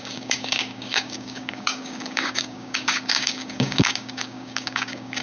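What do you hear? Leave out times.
Metallised anti-static bag crinkling and being cut with scissors as it is opened and handled, a run of irregular sharp crackles and snips.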